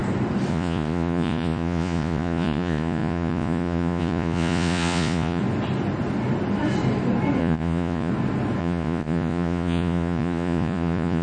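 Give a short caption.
A steady low mechanical hum and rumble throughout.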